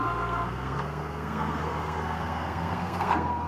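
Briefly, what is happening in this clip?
Kubota MU4501 tractor's four-cylinder diesel engine working hard under heavy load, its pitch rising and falling several times as it revs up and eases off. It is straining to haul a loaded two-axle trolley stuck in deep rice-field mud.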